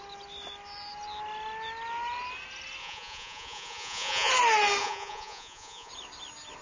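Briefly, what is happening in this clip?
Electric motor and propeller of a small 4S-powered Depron RC speed plane whining past in three fast passes, the pitch dropping sharply each time it goes by. Between passes the whine fades and birds chirp faintly.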